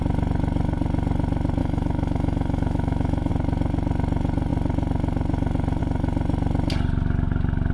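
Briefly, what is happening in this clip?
Ford Fiesta MK8 ST's 1.5-litre turbocharged three-cylinder engine idling steadily through a Scorpion GPF-back exhaust.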